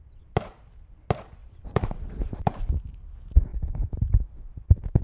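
Footsteps crunching on gravel and dirt, four steps about 0.7 s apart, followed by dull knocks and bumps as the camera is handled and set down on the ground.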